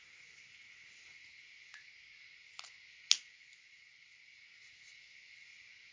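A few light clicks from a plastic lipstick tube being handled, the loudest a single sharp click about three seconds in, over a faint steady high-pitched drone.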